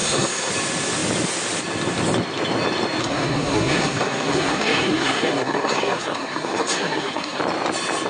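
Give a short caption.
Steam locomotive Everett Railroad #11, a 2-6-0, running, heard from inside its cab: a steady rumble of running gear and track.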